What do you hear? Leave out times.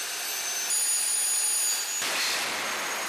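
Homemade turbojet engine spooling up.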